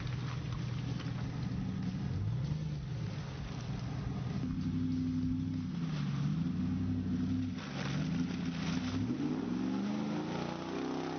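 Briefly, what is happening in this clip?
Lifted pickup truck's engine revving hard as it ploughs through a deep mud hole, its pitch rising and falling again and again as the driver works the throttle.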